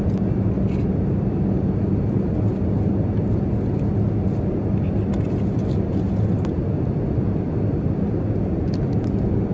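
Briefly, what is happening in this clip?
Airliner cabin noise in flight: a steady roar with a constant low hum.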